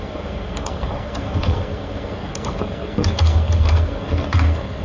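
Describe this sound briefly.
Typing on a computer keyboard in scattered short runs of keystrokes, with pauses between them.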